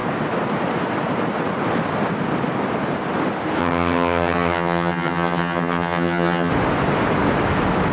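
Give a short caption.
Chase boat running at speed across a lake: a steady rush of water and wind buffeting the microphone, with a low boat-engine hum that comes and goes.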